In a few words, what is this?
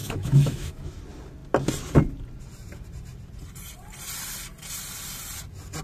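spray can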